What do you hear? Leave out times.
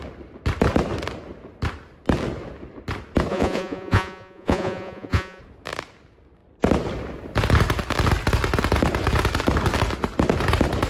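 Fireworks display going off.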